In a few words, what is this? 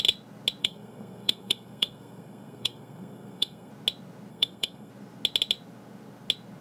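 Geiger counter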